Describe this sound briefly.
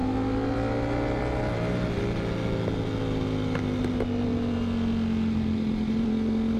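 Ducati Panigale V4 engine heard from the rider's seat as the bike pulls away.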